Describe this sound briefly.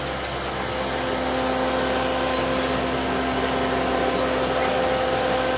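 Tracked forestry carrier's diesel engine and hydraulics running steadily while the machine crawls through brush.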